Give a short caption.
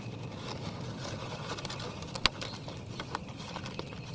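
Whitetail deer feeding from a feeder pan: a steady patter of small clicks and crunches as they nose and chew the feed, with a few sharper knocks.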